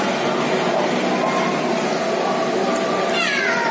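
A cat meowing once near the end, a short call falling in pitch, over a steady background hiss.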